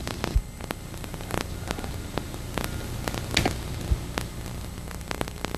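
Hand-squeezed plastic pipe cutter working through polyethylene pipe: faint clicks and creaks, with one sharp snap about three and a half seconds in as the blade cuts through.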